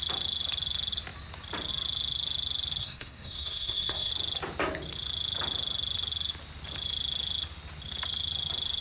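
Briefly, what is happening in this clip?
Amazon rainforest insect chorus: a steady high-pitched drone throughout.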